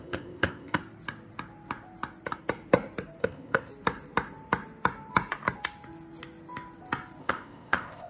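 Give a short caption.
Kitchen knife cutting a baked potato-and-sardine bake in a ceramic baking dish.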